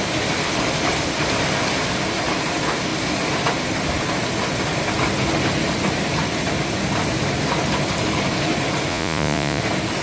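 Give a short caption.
Heavy downpour: rain pouring steadily and evenly.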